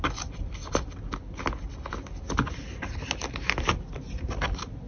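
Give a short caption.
Photocards being slid into clear plastic binder sleeve pockets: faint crinkling and rubbing of the plastic, with many small irregular clicks and scratches.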